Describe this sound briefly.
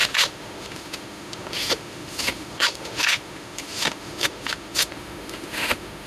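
Small trowel working wet mud plaster onto a stick frame.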